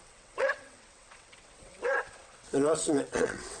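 A dog barking: three short, spaced barks in the first couple of seconds, then a man's voice takes over.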